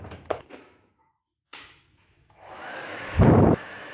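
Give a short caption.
Plastic courier mailer being slit with a kitchen knife and packaging rustled and handled, in a run of sharp cuts and crinkles.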